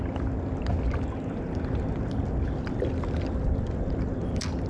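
Electric trolling motor humming steadily as it holds the boat on spot lock against the river current, over a low wash of water and wind noise, with one sharp click near the end.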